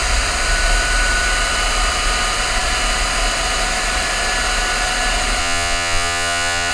Sound effects > Objects / House appliances
MACHAppl-Distant Hair Dryer, Turn On, Run, Off Nicholas Judy TDC
A hair dryer turning on, running and turning off in distance.
distance, home, house, run